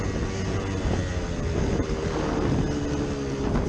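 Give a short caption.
Dirt bike engine under way, its pitch climbing and dropping again and again as the throttle is opened and shut.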